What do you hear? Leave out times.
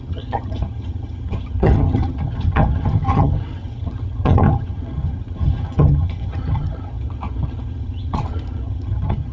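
Water poured from a plastic bottle into a jet pump's inlet and ejector housing, trickling and gurgling steadily as the housing fills during priming.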